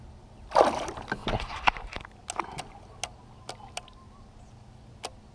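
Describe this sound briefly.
A released bass splashing at the surface as it kicks away from the side of a kayak.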